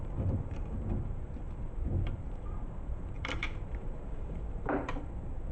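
Handling noise from fitting a washing machine's plastic drain pump and its hose: a low rumble with a couple of short clicks past the halfway point and one sharp click near the end.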